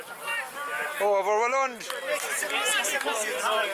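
Voices on a rugby touchline, with one loud, drawn-out shout about a second in.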